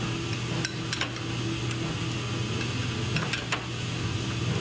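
Wrench turning the nut of a bearing-puller tool in a Toyota 8-inch clamshell differential carrier, giving a few sharp metal clicks as the wrench works the nut, over a steady hiss. The tool is drawing the worn needle bearing out of the carrier.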